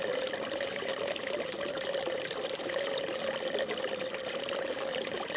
대한민국 서울특별시 서초구 서초동 141-5 - Daesung Buddhist Temple
Daesung Buddhist Temple, a fountain.
대성사, 약수터